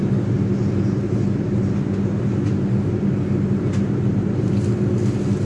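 Steady low mechanical hum with a constant drone, like a fan, compressor or motor running.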